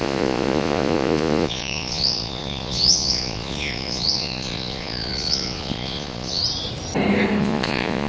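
Several birds chirping outdoors with quick rising and falling calls over a thin steady high whine, from about two seconds in to near the end. Before and after, a steady low room hum.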